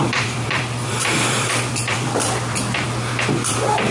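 Irregular sharp clicks and taps, two or three a second, over a steady low hum.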